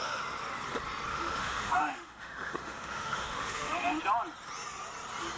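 Electric 1/8-scale RC buggies racing on a dirt track, their motors whining up and down in pitch as they accelerate and brake, with a sharp knock about one and a half seconds in.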